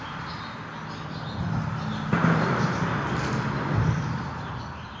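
Highway traffic on the overpass overhead, heard from underneath the bridge: a passing vehicle's noise swells suddenly about two seconds in, with a low thud about four seconds in, then fades away near the end.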